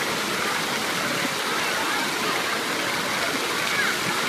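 Busy outdoor pool ambience: a steady rush of splashing and running water, with faint distant children's shouts rising and falling over it.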